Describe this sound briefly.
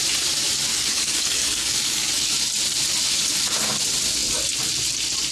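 Bacon strips sizzling steadily in their fat on a hot griddle.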